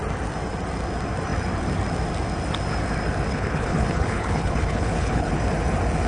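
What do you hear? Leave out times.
Santa Fe diesel freight locomotives, led by GP60M No. 161, approaching on curved track: a steady low engine rumble that grows gradually louder as they near.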